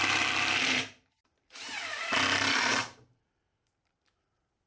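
Cordless drill driving two 1¼-inch screws through a fixed caster's mounting plate into a wooden two-by-four. Each screw is a burst of about a second and a half that starts slower, rising in pitch, then jumps to full speed.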